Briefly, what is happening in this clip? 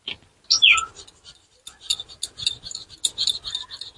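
Boiled potato being grated on a small handheld steel grater.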